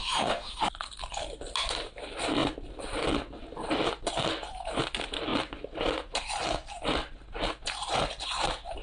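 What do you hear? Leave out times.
Crushed ice being bitten and chewed close to a clip-on microphone.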